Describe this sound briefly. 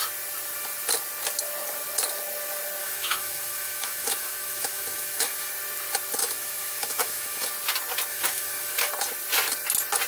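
Workshop tool noise: a loud hissing burst.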